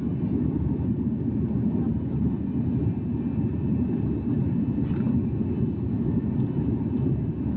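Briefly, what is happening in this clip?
Steady cabin noise of a jet airliner in flight: the low, even rumble and rush of engines and airflow, unchanging throughout.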